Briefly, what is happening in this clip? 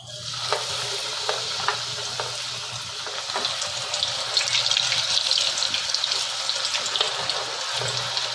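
Oat-coated chicken pieces frying in hot sunflower oil in a steel pot.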